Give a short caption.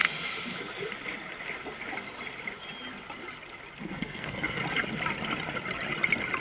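Scuba regulator breathing heard underwater.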